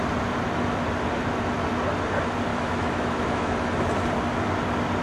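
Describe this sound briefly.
Steady low mechanical hum with a constant drone under an even background rush, unchanging throughout.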